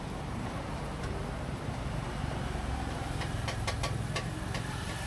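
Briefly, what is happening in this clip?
Street traffic: motor vehicle engines running, a steady low rumble.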